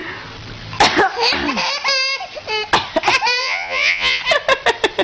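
Baby laughing in a string of short, high-pitched bursts that start about a second in and come quicker in the second half.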